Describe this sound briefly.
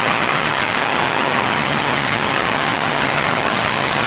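Road traffic noise from cars and motorcycles moving slowly past in the next lane.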